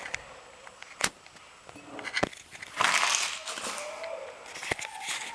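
McDonald's paper burger wrapper crinkling and rustling as it is handled, loudest in a burst about three seconds in, with a few sharp knocks at separate moments.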